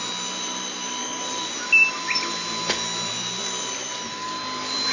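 Cordless stick vacuum cleaner running with a steady high whine. A small parrot chirps briefly about one and a half seconds in and lets out a quick run of loud squawks near the end.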